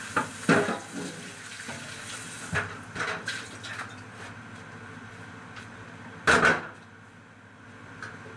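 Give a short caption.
Kitchen tap running into a stainless steel sink as a baking tray is rinsed, with knocks and clatter of the tray against the sink and dishes.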